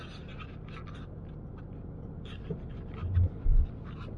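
Car driving slowly along a rough, narrow country lane, heard from inside the cabin: a steady low rumble with scratchy rustling, and several heavy low thumps in the last second and a half as the car goes over bumps.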